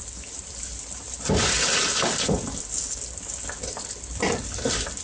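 Sauce boiling in a stainless steel skillet: a faint, steady bubbling hiss with a few soft pops.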